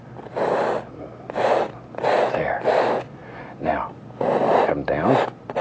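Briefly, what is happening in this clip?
Painting knife scraping through wet oil paint on a canvas: a quick series of short scrapes, over a dozen, removing paint to lay out a building's basic shape.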